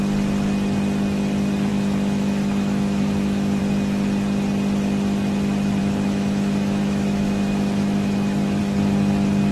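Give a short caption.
Steady low electrical hum made of several constant tones under a faint hiss, unchanging throughout.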